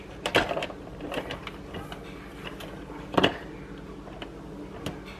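Rotary drum grater being set up and handled: a series of separate plastic clicks and knocks, the loudest about three and a half seconds in.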